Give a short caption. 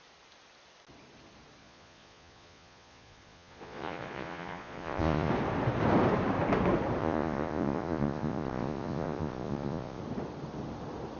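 Two peals of thunder over steady rain.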